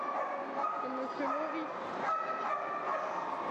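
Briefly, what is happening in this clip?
Dogs barking, yipping and whining over the steady chatter of a crowd.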